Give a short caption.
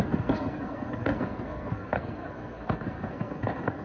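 Fireworks display.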